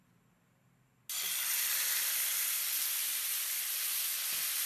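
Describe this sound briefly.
Cooked chicken curry hitting hot oil in a non-stick frying pan.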